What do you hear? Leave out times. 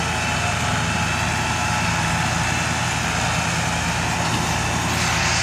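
Massey Ferguson 260 tractor's three-cylinder diesel engine running hard and steadily while hauling an overloaded sugarcane trolley, straining under a load heavy enough to lift its front wheels.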